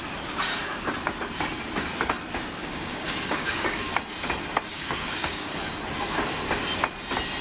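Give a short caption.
Loaded covered grain hopper wagons of a freight train rolling past: steel wheels clacking over the rail joints, with brief high-pitched wheel squeals now and then.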